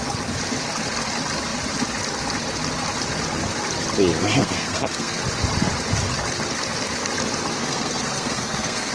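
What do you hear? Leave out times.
Steady trickle of water running through a shallow, muddy irrigation ditch.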